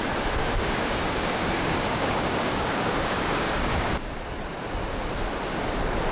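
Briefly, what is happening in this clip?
Surf breaking and washing up the beach, a steady rushing noise, with wind on the microphone.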